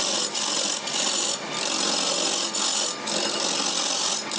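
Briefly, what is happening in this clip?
Long-handled turning tool cutting a large wooden blank spinning on a wood lathe: a continuous hissing, scraping cut with a spray of shavings, broken by many short breaks.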